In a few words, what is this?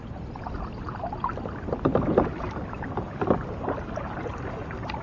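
kayak paddle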